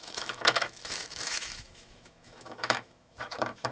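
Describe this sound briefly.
Plastic bags crinkling as they are handled, with scattered sharp clicks as small plastic breadboards are set down on a cutting mat.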